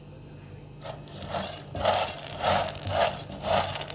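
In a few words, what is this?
pasta stirring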